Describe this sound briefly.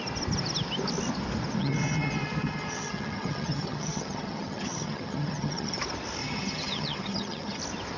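Wild birds calling in the bush.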